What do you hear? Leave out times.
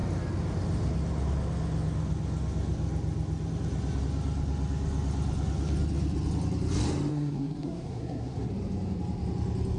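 Car engine idling with a deep, steady exhaust rumble.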